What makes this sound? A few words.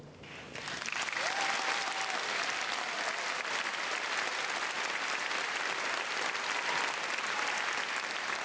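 applause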